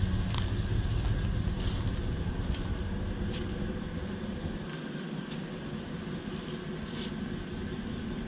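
Car cabin noise while driving: a steady road and engine rumble that gradually grows quieter, its deepest part dropping away about five seconds in, with a few faint ticks.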